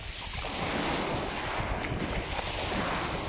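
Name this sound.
waves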